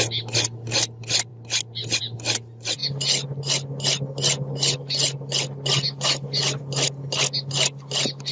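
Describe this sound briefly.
A hand-forged steel butcher's cleaver is stroked across a wet Norton sharpening stone, scraping and rasping.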